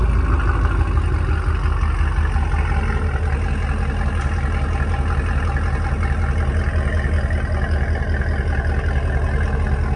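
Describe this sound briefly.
2019 Camaro SS's 6.2-litre LT1 V8 with aftermarket headers running at a steady speed on a chassis dyno, its exhaust loud and even.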